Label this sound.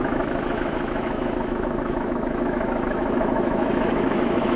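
boat engine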